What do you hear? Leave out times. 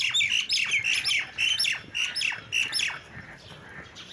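Budgerigars chattering and warbling.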